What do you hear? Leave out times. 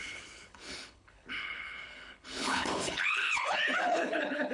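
Three short, sharp hissing breaths drawn through the teeth, as from a stinging slap to the palm.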